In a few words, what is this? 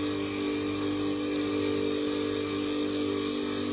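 buffing wheel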